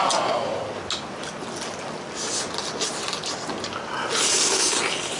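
Close-up eating sounds from fried chicken drumsticks coated in cheese sauce: wet chewing and biting with scattered sharp mouth clicks. A brief hummed 'mmm' with falling pitch comes right at the start, and a louder, hissy bite comes about four and a half seconds in.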